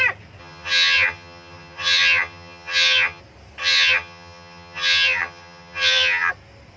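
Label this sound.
kitten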